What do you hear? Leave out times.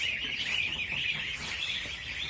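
A crowd of ducklings peeping continuously, many high, wavering calls overlapping into one steady chorus.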